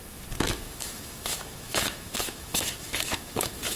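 A deck of oracle cards being shuffled by hand: a string of soft, irregular card slaps and rustles, about two or three a second.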